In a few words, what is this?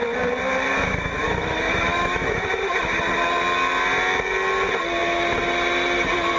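race car engine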